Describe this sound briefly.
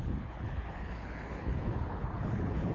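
Street ambience.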